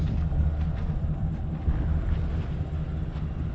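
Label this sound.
truck engine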